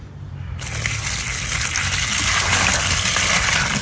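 Kitchen waste water poured from a plastic container, splashing onto food scraps in a plastic bucket. The pour starts about a second in, then builds and runs steadily.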